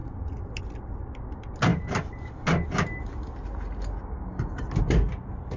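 Hard folding tonneau cover on a pickup bed being unlatched and lifted: a handful of sharp clicks and knocks, the loudest about five seconds in, over a low steady rumble.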